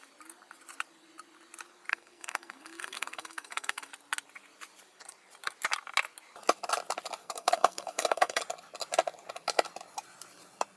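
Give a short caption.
A hand screwdriver drives small screws through a metal drawer runner into a chipboard panel: a dense run of clicks, scrapes and rattles of metal.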